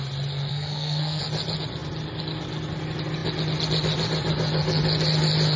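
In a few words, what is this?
tractor engine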